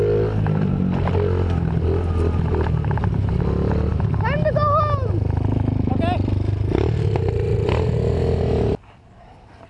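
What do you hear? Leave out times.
Honda CRF50F's small single-cylinder four-stroke dirt bike engine running as it is ridden, revs rising and falling.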